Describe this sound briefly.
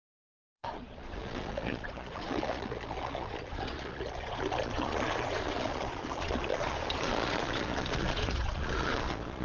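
Sea water lapping and sloshing in a steady wash.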